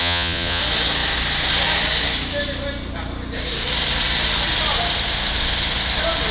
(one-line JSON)
{"title": "Yancheng District, Kaohsiung City - Small alley", "date": "2015-01-29 17:12:00", "description": "Small alley, Sewer Construction", "latitude": "22.62", "longitude": "120.28", "altitude": "11", "timezone": "Asia/Taipei"}